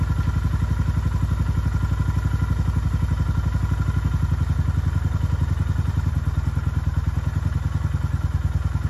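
Freshly started Honda GB350S air-cooled 348 cc single-cylinder engine idling at about 1,000 rpm, a steady, even run of firing pulses.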